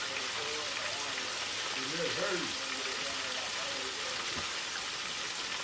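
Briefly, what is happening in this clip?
Battered chicken deep-frying in hot oil in a Farberware electric deep fryer.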